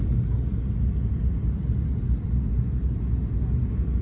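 Steady low rumble of a jet airliner's engines and airflow heard inside the cabin on final approach, just above the ground before touchdown.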